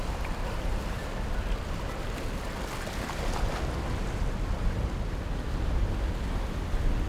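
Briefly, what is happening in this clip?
Wind buffeting the microphone in gusts over the wash of waves on the shore.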